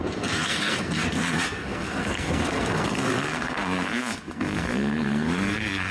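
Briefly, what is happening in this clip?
Enduro dirt-bike engines revving up and down as the bikes climb over rough, rocky trail, the pitch rising and falling with each burst of throttle. Several bikes are heard in turn, and the sound changes abruptly a few times.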